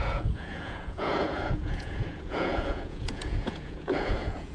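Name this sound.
breathing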